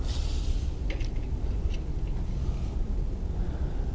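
Uneven low rumble of wind on the microphone, with light rubbing and scraping as a tape measure is stretched along the rough, deeply furrowed bark of a black walnut log.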